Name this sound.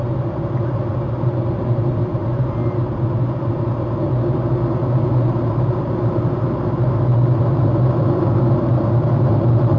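rumble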